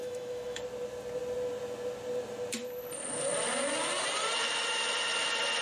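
Metal lathe running while turning aluminium, a steady mechanical hum. About three seconds in there is a sharp click, then a motor whine rises in pitch over about a second and settles into a louder, higher steady note.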